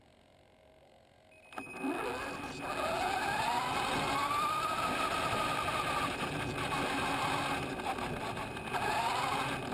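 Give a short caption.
Radio-controlled buggy's motor and drivetrain whining, rising and falling in pitch as it speeds up and slows, over constant tyre-on-road noise.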